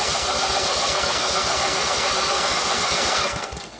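Small Briggs & Stratton engine running steadily with an inline spark tester on its plug lead, its firing an even rapid pulse. About three and a half seconds in it is shut off, the pulses slowing as it coasts to a stop.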